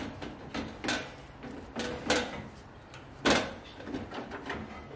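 Irregular clunks and knocks of hard parts being handled at the front of a Ford Ranger while the intercooler is worked loose for removal. The loudest knock comes about three and a half seconds in.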